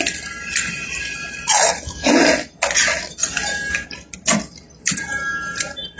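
Crunching and chewing of crisp Oishi spicy prawn cracker sticks: scattered sharp cracks and clicks with short crackly bursts, a few of them louder about one and a half and two and a half seconds in.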